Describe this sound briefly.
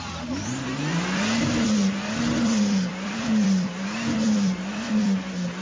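Jeep Willys with a turbocharged Falcon 4.9 engine revving hard while driving through deep mud.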